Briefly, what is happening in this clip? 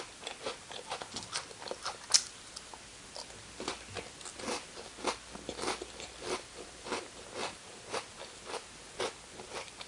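Crackers being bitten and chewed: a long run of crisp, irregular crunches.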